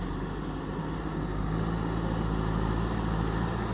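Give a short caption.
Diesel engine of a JCB backhoe loader running steadily as it loads soil with its front bucket, its pitch and loudness rising and falling with the work, with a tractor engine also running.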